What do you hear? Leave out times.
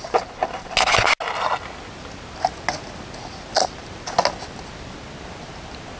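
Dry cane stalk being bent and broken by hand, giving a handful of sharp cracks, with crunching of dry straw between them.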